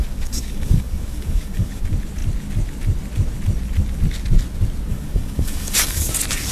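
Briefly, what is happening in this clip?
Metal scraping tool drawn in repeated strokes over oiled skin on a back, a soft rubbing swish with each stroke.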